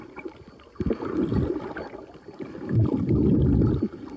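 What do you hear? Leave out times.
Muffled underwater water movement against the phone.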